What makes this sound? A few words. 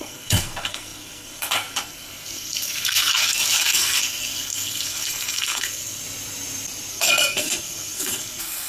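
kitchen water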